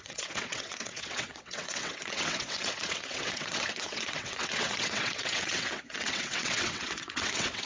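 Packaging crinkling and rustling as a parcel is handled and opened, with a louder rustle about six and a half seconds in.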